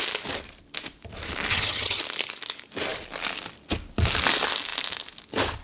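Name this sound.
slime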